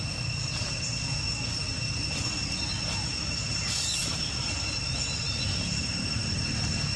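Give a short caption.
Insects droning steadily in the trees, two even high-pitched tones held without a break, over a low rumble.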